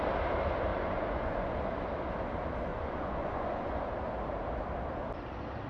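Jet engine noise from a Boeing 777-300ER's two GE90 turbofans as the airliner rolls out on the runway just after landing: a steady rushing roar that slowly fades and drops a little near the end.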